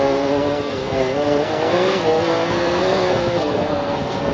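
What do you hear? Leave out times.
Tuned Can-Am Maverick X3 DS side-by-side's turbocharged three-cylinder engine, heard from the cockpit through a Yoshimura exhaust with the catalytic converter deleted and a modified tri-pipe tip, while the vehicle drives. The engine note rises and falls several times with the throttle, over steady tyre and wind noise.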